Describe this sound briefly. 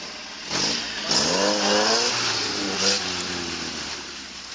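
UAZ off-road vehicle's engine revving hard again and again under load as it crawls over a muddy competition obstacle, the pitch rising and falling with each burst of throttle, with sharp knocks and clatters in between.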